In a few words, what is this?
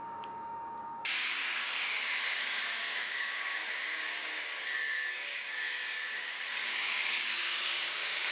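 angle grinder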